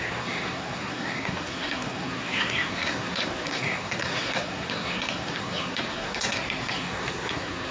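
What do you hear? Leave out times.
Small birds chirping on and off over a steady outdoor background hiss, with scattered short, sharp clicks and taps throughout.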